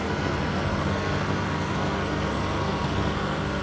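Steady rumble of vehicle engines and road traffic under a broad hiss.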